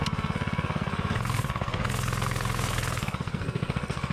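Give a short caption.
Coleman CC100X mini bike's 99cc single-cylinder four-stroke engine running steadily.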